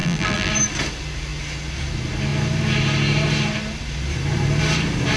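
Rock-crawler buggy's engine working under load as it climbs a near-vertical rock ledge. The revs swell up twice and ease off between pushes.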